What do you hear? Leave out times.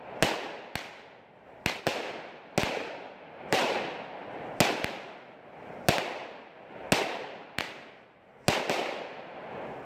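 A 200-gram, 12-shot Dragon Blade "Bright Lights" firework cake firing. A launch thump opens it.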